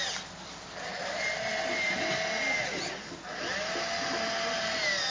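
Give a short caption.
Electric motor and gearbox of a JJRC Q64 6x6 RC truck whining in three runs, the pitch sagging and rising as the truck strains against a foam block, with short pauses between runs.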